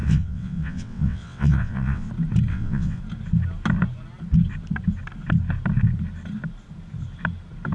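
Water slapping against the hull of a small fishing boat as it rocks, with irregular knocks and clicks from gear and feet on the deck.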